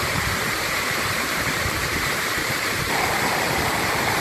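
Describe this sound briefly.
Steady rushing of a mud-laden flash flood: thick mud and water pouring down a river channel between boulders.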